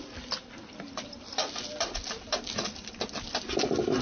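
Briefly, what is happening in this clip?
Scattered light clicks, knocks and scrapes of someone moving on stony ground and handling a metal basin.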